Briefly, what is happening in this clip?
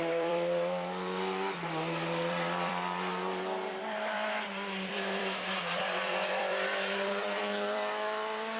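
Rally car engines revving hard as one car after another accelerates through a bend, the pitch climbing and dropping with each gear change.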